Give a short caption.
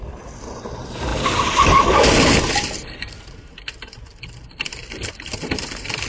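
A Toyota Land Cruiser 200 crashing into a roadside pole.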